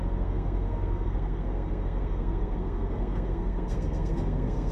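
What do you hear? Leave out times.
Semi-truck diesel engine running steadily at low idle, heard from inside the cab as a continuous drone with a deep hum. A few faint ticks sound now and then.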